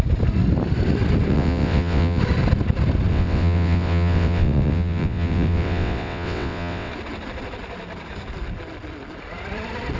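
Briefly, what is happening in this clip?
Onboard sound of an FTX Enrage 1/10 RC buggy driving hard: rough tyre and drivetrain noise over the gravel path and grass, with the motor's whine rising and falling as it speeds up and slows.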